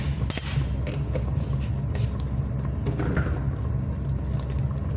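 Curry sauce simmering in a steel pot on a gas stove, over a steady low hum, with a few light clinks in the first second.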